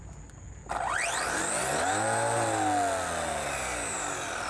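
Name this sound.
RC car motor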